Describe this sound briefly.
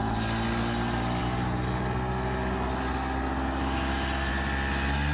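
Peugeot 103 moped's 49cc two-stroke engine running and being revved up and down several times, its pitch rising and falling.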